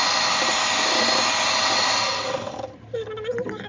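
Sigma electric hand mixer running steadily, faint, as it beats eggs and sugar in a steel bowl; the sound dies away a little after two seconds in.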